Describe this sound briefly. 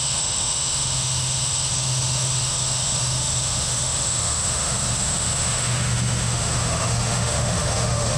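A steady, high-pitched insect chorus over a low rumble.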